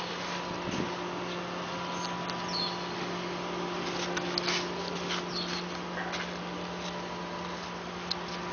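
A few short, high bird chirps now and then over a steady low hum, with some scattered light clicks.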